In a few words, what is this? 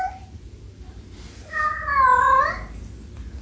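cat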